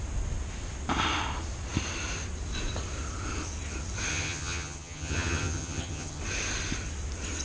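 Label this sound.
breathing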